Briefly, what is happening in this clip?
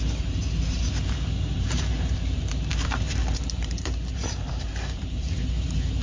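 Glitter-painted chalk block being snapped and crumbled by hand: a dense run of dry crackles and crunches from the crisp painted shell and powdery chalk.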